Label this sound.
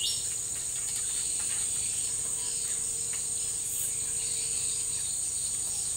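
insects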